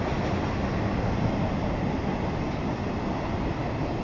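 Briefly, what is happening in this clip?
Freight cars of a CSX intermodal train rolling past, a steady noise of steel wheels on rail.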